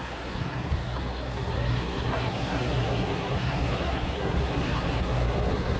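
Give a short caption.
Steady outdoor wash of wind and shallow water, with a low steady hum underneath and a few faint clicks.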